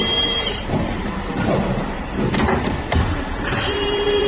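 CNC tube bending machine working through a bend cycle. Its drive motors whine briefly near the start and again near the end, and a sharp metallic clunk from the bending head comes about three seconds in.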